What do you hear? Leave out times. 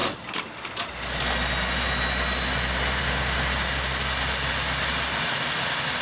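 A few knocks and clicks.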